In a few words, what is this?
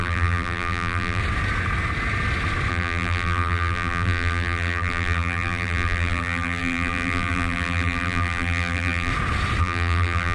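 snowmobile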